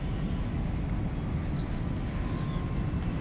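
Steady low rumble of outdoor background noise, with a faint thin high tone for a second or so.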